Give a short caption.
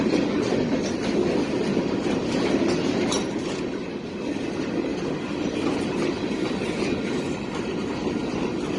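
Freight train's hopper cars rolling past at close range: a steady rumble of steel wheels on rail with scattered clicks and clacks.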